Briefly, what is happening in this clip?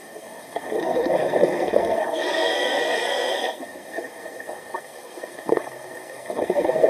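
Scuba diver breathing through a demand regulator underwater: a short hissing inhalation.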